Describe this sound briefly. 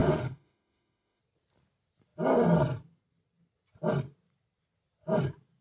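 Male lion roaring.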